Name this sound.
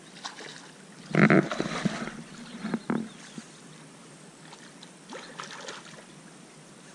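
water splash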